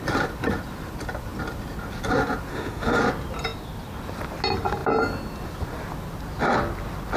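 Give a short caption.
Scattered sharp metallic clinks and short scrapes of a steel bar being handled against a split concrete well cover.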